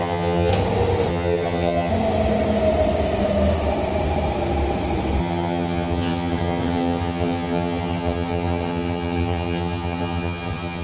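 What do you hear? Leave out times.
Inside a running MTR A-Train electric multiple unit: a steady rumble of wheels and running noise, with a motor whine sliding slowly down in pitch as the train slows.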